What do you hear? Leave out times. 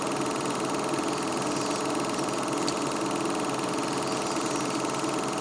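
Film projector running: a steady, even mechanical whirr of the motor and shutter.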